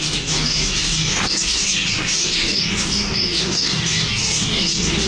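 Small birds chirping busily and continuously, many short high-pitched chirps overlapping, with two faint taps partway through.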